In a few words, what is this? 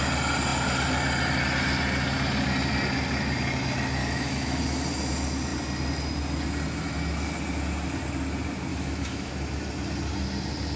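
road roller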